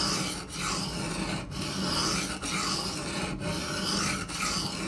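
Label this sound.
whetstone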